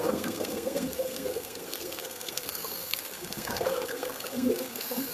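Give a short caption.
Underwater sound through a camera housing.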